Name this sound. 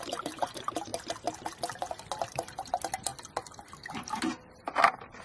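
pouring water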